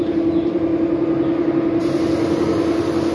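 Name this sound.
spray gun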